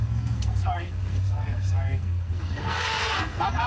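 Safari vehicle's engine running steadily as it moves off, with a few short voice calls and a loud rushing noise about three seconds in.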